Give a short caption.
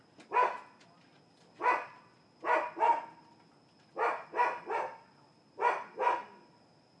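Dogs barking repeatedly.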